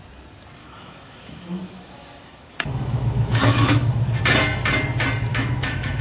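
Metal spoon scraping and knocking against a metal pan of cooked rice: a run of clicks and scrapes starting about two and a half seconds in, over a steady low hum. The stretch before that is quiet.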